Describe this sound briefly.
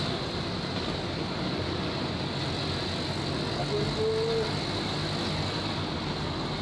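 Steady engine hum and wind and road noise from a motorcycle riding along a street.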